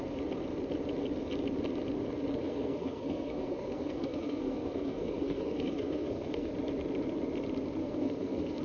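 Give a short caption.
Model diesel multiple unit running along its layout track, heard from on board: a steady whirring rumble of motor and wheels on rail.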